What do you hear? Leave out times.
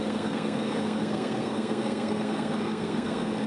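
TIG welding arc running steadily while brazing cast iron with aluminum bronze filler rod: a continuous, even buzzing hiss with a steady low hum, unchanged throughout.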